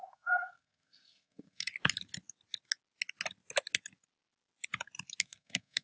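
Typing on a computer keyboard: quick runs of key clicks, a first run from about one and a half seconds in, a short pause, then a second run near the end.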